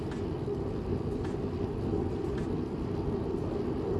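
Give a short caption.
Steady wind rumble on the microphone of a camera carried on a moving road bike.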